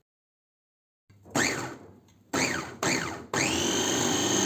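Electric food chopper (Moulinex-type) motor pulsed three times, each burst winding up with a rising whine, then held on in a steady high whine, puréeing cooked vegetables and liver into baby soup.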